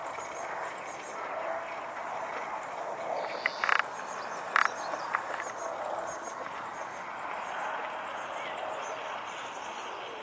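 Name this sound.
poultry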